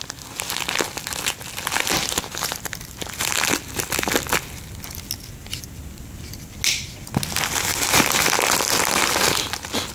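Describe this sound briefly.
Plastic mailer envelope slit with a pocket knife and torn open, the plastic crinkling and tearing, with a few sharp snaps along the way.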